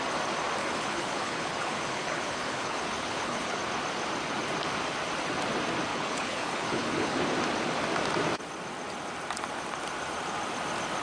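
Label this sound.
car traffic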